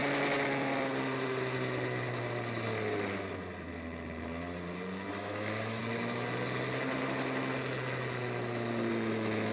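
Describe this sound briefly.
Go-kart engine heard close up from an onboard camera, running at a steady high pitch at full throttle.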